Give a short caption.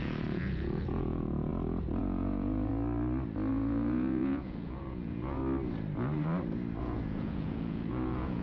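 Motocross bike engine heard from the rider's helmet camera, revving up and backing off again and again as the bike is ridden around a dirt track.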